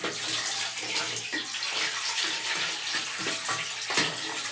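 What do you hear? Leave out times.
Water running from a tap into a steel sink as dishes are washed under it, with a few sharp knocks of crockery against the sink.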